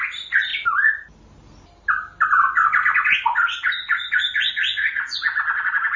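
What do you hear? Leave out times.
White-rumped shama singing: a long, quick run of varied whistled and chattering phrases with only brief pauses.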